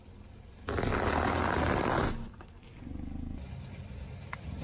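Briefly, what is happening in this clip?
A car tyre rolling over a series of objects, each crushed in turn.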